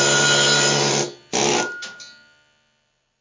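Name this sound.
pneumatic tool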